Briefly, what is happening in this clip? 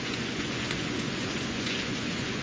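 Steady rain falling, an even hiss with many single drops ticking through it.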